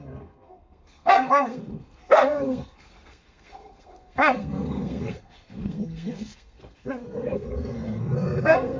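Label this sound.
dog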